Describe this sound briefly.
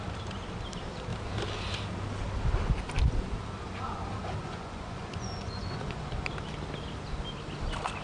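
Handling noise in an aluminum fishing boat: scattered clicks and light knocks while a caught panfish is unhooked, over a low hum that comes and goes.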